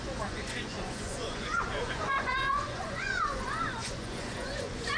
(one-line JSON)
{"title": "Buitenhof, Den Haag, Nederland - Buitenhof on Easter day.", "date": "2015-04-05 15:10:00", "latitude": "52.08", "longitude": "4.31", "timezone": "Europe/Amsterdam"}